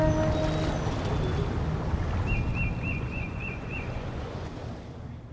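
Low sea ambience fading out to silence, with a bird chirping six times in quick succession around the middle and a few fainter chirps near the end. A held tone stops about half a second in.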